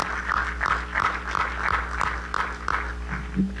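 Hand claps of praise in a steady rhythm, about three a second, nine or ten claps that stop about three seconds in.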